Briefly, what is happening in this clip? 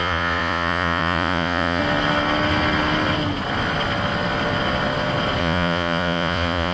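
Yamaha MT-15's 155 cc single-cylinder engine running under way, with wind and road noise on the onboard microphone.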